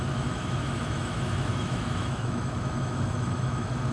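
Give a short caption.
Steady low mechanical hum with an even hiss over it.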